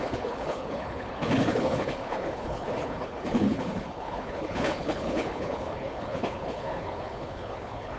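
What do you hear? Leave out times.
Passenger train running at speed, heard from beside the coach through the open side: a steady rush of wind and rail noise with wheels clacking over rail joints.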